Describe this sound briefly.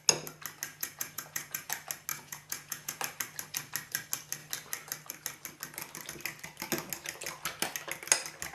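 Eggs beaten with a metal fork in a glass bowl: a fast, even rhythm of the fork clicking against the glass as it whisks through the liquid egg.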